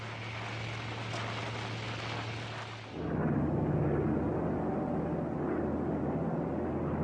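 A steady rumble with a low hum. About three seconds in, it cuts to a louder, duller, steady drone of a propeller aircraft's engines in flight.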